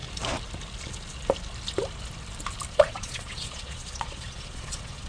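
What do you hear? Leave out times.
A steady faint trickle of pond water with scattered small splashes and sharp clicks as Japanese pond turtles snap up floating food at the surface.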